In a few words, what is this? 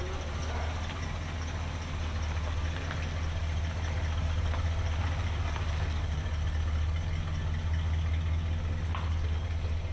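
car engine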